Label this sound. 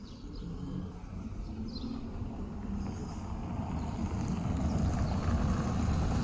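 motor vehicle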